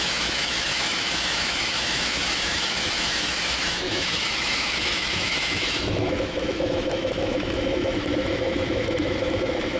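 Bambu Lab A1 3D printer running in sped-up footage, heard as a steady hiss of fans and motors. About six seconds in, where the footage jumps ahead in the print, it changes abruptly to a lower, fluttering whir.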